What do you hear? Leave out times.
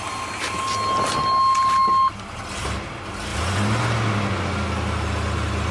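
A dashboard warning buzzer sounds a steady high tone.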